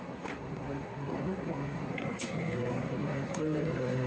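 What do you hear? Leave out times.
Close-miked chewing and mouth sounds under a low hum.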